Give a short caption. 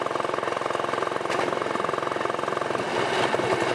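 Railway section car (speeder) running along narrow-gauge track: its engine runs steadily under a fast clatter and rattle of steel wheels on the rails.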